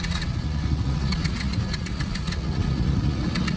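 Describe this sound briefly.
Small single-cylinder engine of a 1998 Honda step-through motorbike idling steadily and very smoothly, with stretches of lighter, higher-pitched mechanical clatter coming and going.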